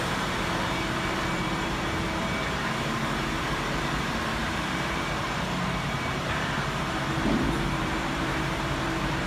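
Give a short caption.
Ventilation machinery running.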